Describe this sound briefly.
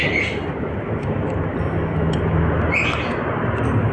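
Chef's knife sawing through grilled pork belly and knocking on a wooden cutting board, with a few short scraping strokes, over a steady low hum.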